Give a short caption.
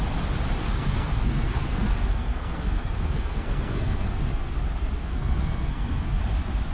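Wind buffeting the microphone of a moving camera.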